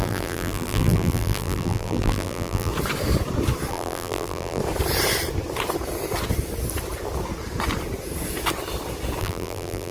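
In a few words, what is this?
wind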